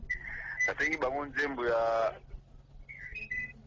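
A person talking in short phrases over a faint steady low hum, with brief steady high tones between the phrases.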